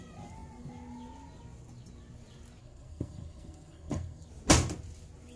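Sharp clacks from hands handling parts of a washing machine's spin dryer: three in the second half, the loudest about four and a half seconds in.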